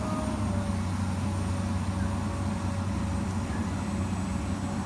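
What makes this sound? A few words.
excavator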